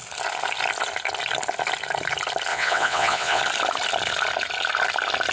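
Small whole brinjals sizzling and crackling in hot oil in a clay pot, starting suddenly as they go in, with a dense spatter of small pops.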